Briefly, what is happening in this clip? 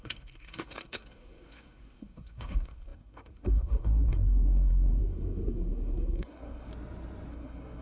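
Keys jangling with clicks and knocks.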